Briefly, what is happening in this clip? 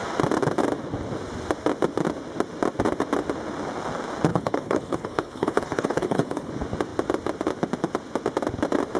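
Castillo fireworks display: aerial shells bursting in a rapid, near-continuous stream of bangs and crackling.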